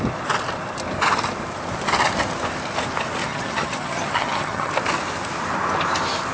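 Hoofbeats of a horse trotting on dirt arena footing, heard as scattered sharp knocks.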